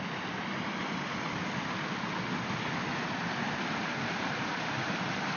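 Steady rushing of a small rocky creek, water running over stones.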